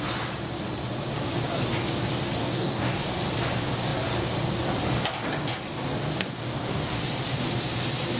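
Steady noise of commercial gas ranges and a kitchen extraction hood, with a pan of shrimp sauce sizzling over a high flame. A couple of sharp clicks of metal utensils against pans come about five and six seconds in.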